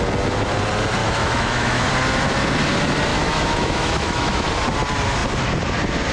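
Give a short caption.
Two-stroke kart engine heard onboard, its pitch repeatedly rising as it accelerates and dropping back as it slows for corners.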